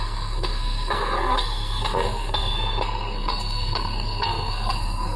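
Spirit box (ghost box) radio sweeping through stations: low static hiss broken by soft clicks about twice a second as it steps from channel to channel.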